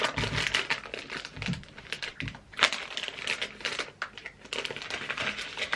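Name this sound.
snack bag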